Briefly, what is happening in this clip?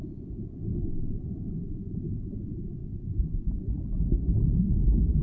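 Underwater ambience: a loud, deep, muffled rumble of moving water that swells and eases unevenly, with nothing in it above a low pitch.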